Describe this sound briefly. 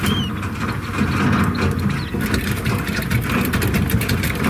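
Degus squeaking in short scattered calls that slide up and down in pitch.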